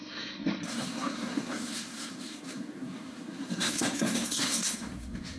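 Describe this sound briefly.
A corgi playing with a toy in its dog bed.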